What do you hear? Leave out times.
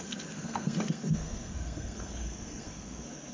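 Kayak being paddled on calm water: splashing and dripping from the paddle blades.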